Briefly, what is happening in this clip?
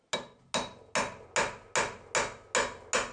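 Mallet blows on a steel drift, driving the spindle bearing along the spindle in a 1A616 lathe headstock. A couple of taps, a short pause.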